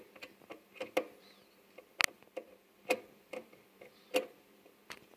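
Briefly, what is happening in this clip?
Irregular small clicks and taps from hands and a small tool working at a preamp tube socket on a guitar amp's metal chassis, with a faint steady hum underneath.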